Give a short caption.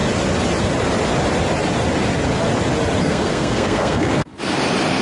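Tunnel boring machine breaking through the tunnel wall: a steady dense rushing noise of the cutterhead grinding and rubble and spray pouring out.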